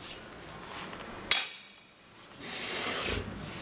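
Handling noise: a single sharp knock about one and a half seconds in, then a stretch of rubbing and shuffling.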